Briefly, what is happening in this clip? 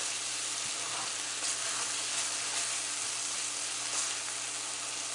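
Watery curry paste hitting hot oil and fried onions in a karahi.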